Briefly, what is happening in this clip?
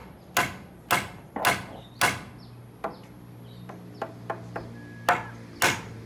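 Hammer driving nails into roof timber.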